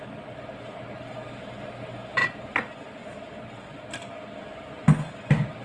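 Several sharp knocks and clinks over a steady background hum: a stainless steel colander and a chef's knife being handled and knocked against a plastic cutting board. The first pair clinks, and a second pair near the end lands with a duller thud.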